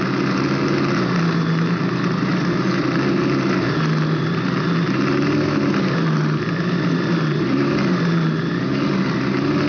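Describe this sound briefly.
Stihl FS90R string trimmer's small four-stroke engine running hard while its line head cuts tall grass.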